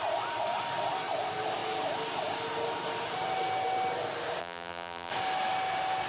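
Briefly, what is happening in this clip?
Twin-engine Airbus A330 widebody jet's engines running at low thrust as it lines up on the runway: a steady, even rush of jet noise.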